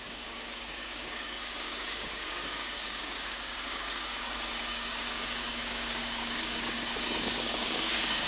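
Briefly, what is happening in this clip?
Mercedes-Benz Arocs truck engine, converted to run on CNG and diesel, idling steadily.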